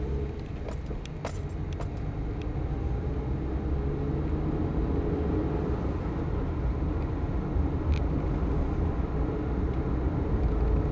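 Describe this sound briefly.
Car engine and tyre noise heard from inside the car while driving, the engine note rising as it pulls away and again later after a lull. A few sharp clicks or rattles sound here and there.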